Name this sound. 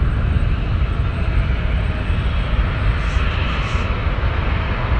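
jet engine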